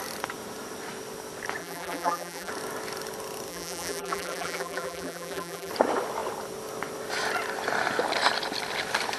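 Water splashing and plopping at the surface close to the bank, where a fishing lure is being worked on a spinning rod: a splash at the start, another about six seconds in, and a busier crackling patch of splashes near the end. A faint steady hum runs underneath.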